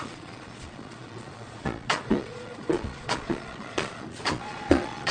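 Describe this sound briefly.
HP Envy 6155e inkjet printer printing its printhead alignment page: the print carriage shuttles back and forth in a run of short, repeated whirring whines, with clicks from the paper feed throughout.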